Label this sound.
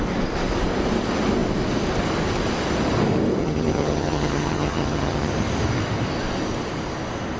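subway train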